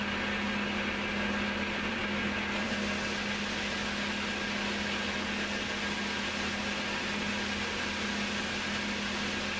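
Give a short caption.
Baileigh PL-1022VS variable-speed bench-top metal lathe running, with a steady motor and gear hum and a thin, steady whine. Its spindle is turned up to about 970 rpm on the speed readout.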